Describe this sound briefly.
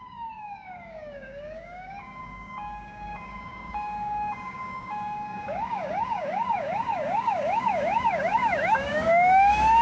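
Emergency vehicle sirens cycling through their modes.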